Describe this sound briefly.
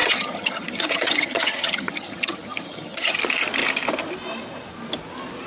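Car keys jangling on their ring and the ignition key clicking as it is turned.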